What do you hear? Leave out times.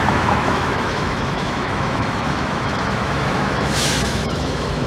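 A steady low motor hum under outdoor background noise.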